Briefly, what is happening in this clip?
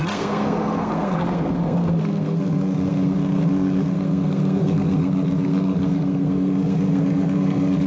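Porsche 911 RSR race car's mid-mounted 4.0-litre flat-six idling steadily.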